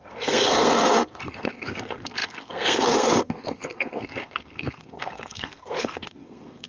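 Spicy instant ramen noodles slurped up from chopsticks twice, two loud slurps a couple of seconds apart, then chewed with small wet clicks and smacks.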